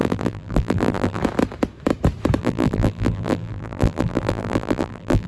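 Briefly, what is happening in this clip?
A fireworks finale barrage.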